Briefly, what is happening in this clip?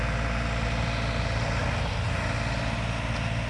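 John Deere 3720 compact tractor's diesel engine running steadily as it plows snow, an even low drone.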